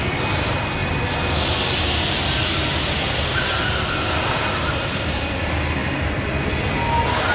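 Steady, loud mechanical rumble and din of amusement rides running inside an enclosed theme park dome.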